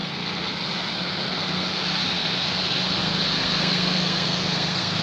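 Motorbike engines running with a steady low hum as they ride through floodwater, under a rushing wash of water that swells to its loudest partway through and then eases off.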